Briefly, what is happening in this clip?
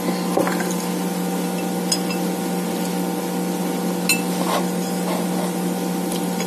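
A few short, sharp taps and clicks as apple slices are pushed onto a toothpick against a wooden cutting board.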